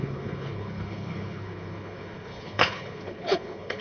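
Hitachi miter saw's motor and blade coasting down after a cut, the hum fading away over the first two seconds. Then come a few sharp wooden clunks and knocks as the cut pieces of wood are handled and cleared off the saw table.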